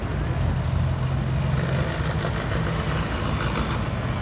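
Road vehicles passing close by: a pickup truck's engine going past, then a tractor towing a trolley coming up, its engine running steadily over a growing hiss of tyre and road noise.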